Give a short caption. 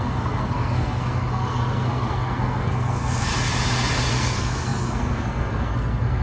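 Waratah double-deck electric train standing at the platform, humming steadily.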